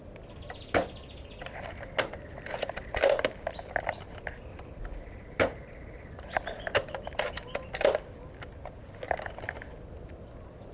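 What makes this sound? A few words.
airsoft rifle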